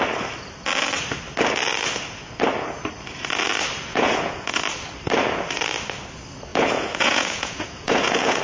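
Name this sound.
firework cake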